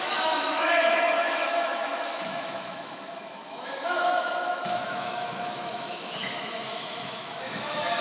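Basketball game in a large echoing sports hall: the ball bouncing on the court amid shouting voices from players and spectators. The shouts are loudest about half a second in and again near the end.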